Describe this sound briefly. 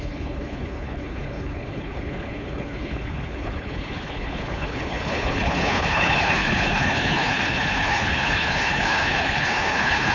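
A Virgin Trains express approaching and passing through the station at speed.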